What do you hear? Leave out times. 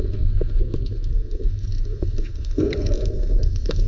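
Muffled underwater sound from a submerged camera while snorkeling: a steady low rumble of water moving around the microphone, with gurgling and crackling on top.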